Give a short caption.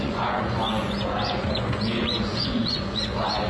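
Newly hatched duckling peeping.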